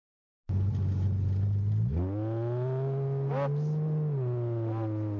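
1982 Toyota Cressida's engine heard from inside the cabin, revving up about one and a half seconds in and held at high revs with a whine, then dropping back just before the end. The sound cuts out completely for under a second near the start.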